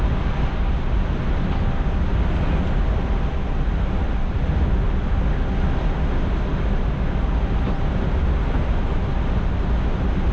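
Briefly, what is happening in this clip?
Cab noise of a Mercedes-Benz Tourismo coach cruising at highway speed on a wet road: a steady, loud low rumble of engine and tyres with road hiss over it, unchanging throughout.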